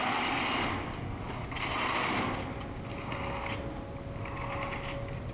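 Electric drive motors and gearboxes of a mecanum-wheeled FRC robot running as it drives over a hard floor. Two louder surges come in the first two and a half seconds, then it settles into a quieter, steadier running.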